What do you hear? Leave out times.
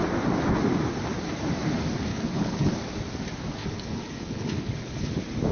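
Heavy rain falling after the tornado, heard through an old cell phone's microphone.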